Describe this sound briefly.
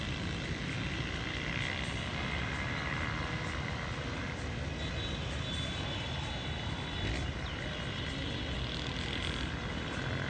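Approaching GE U20 diesel-electric locomotive hauling a passenger train: a steady low rumble that grows as it nears.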